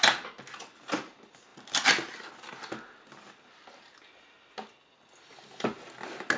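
Cardboard box being opened and handled: flaps pulled open with short rustling, scraping and light knocks of cardboard, loudest about half a second and one and a half seconds in, with a quieter stretch before more handling near the end.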